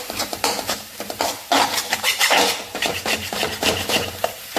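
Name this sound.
spatula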